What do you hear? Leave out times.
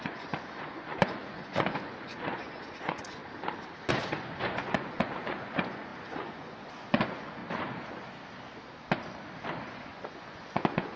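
Aerial fireworks bursting: an unbroken run of sharp bangs and crackles at irregular intervals, several close together at times, over a steady background rumble.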